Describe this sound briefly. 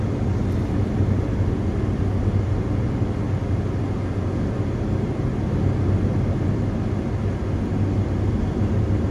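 A car driving at road speed.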